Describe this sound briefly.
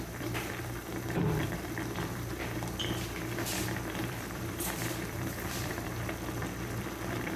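Squid adobo simmering in soy sauce and the squid's own released liquid in a nonstick wok: a steady bubbling with small scattered pops over a low steady hum.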